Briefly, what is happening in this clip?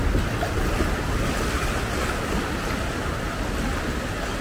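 Small waves washing steadily over a sandstone rock platform at the sea's edge, with a low rumble underneath.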